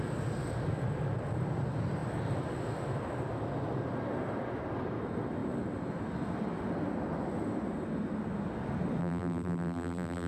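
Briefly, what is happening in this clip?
Airport apron noise.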